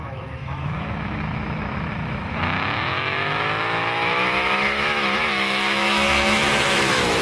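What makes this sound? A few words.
drag car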